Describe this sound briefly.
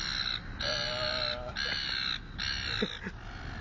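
Gulls calling.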